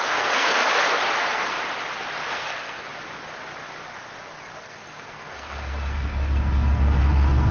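Rushing water noise, like waves or sea spray, swells to a peak about a second in and fades away. About five and a half seconds in, a deep steady drone comes in and grows louder.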